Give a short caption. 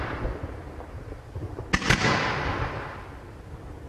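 Consumer fireworks going off.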